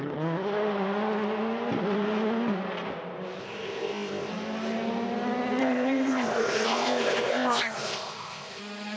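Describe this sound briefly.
Ford Fiesta WRC rally car's 1.6-litre turbocharged four-cylinder engine revving hard and lifting off again and again as the car drives past at rally speed several times, its note climbing and dropping with each gear change.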